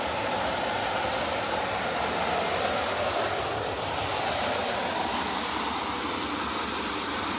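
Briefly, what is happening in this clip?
Concorde's Olympus 593 turbojet engine running on a ground test rig: a steady jet rushing noise with a thin high whine that creeps slightly up in pitch.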